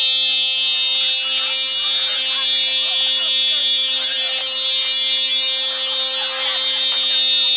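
A steady high-pitched electrical buzz with many overtones runs unbroken throughout, under the voices of several people talking.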